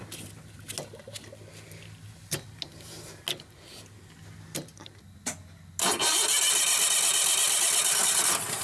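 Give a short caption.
A run of sharp clicks and knocks.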